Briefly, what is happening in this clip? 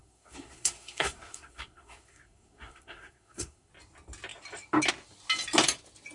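Irregular knocks, clicks and rustles of hands working on a picture tube and its deflection coil wiring on a workbench.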